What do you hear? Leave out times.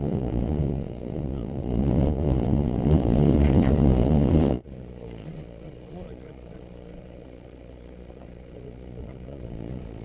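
Nissan Navara D22 4WD's engine running as the vehicle crawls slowly along a rough dirt track, heard from outside on the bonnet.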